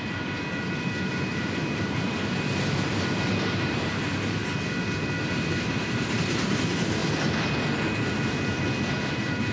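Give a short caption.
A double-stack container freight train rolling past.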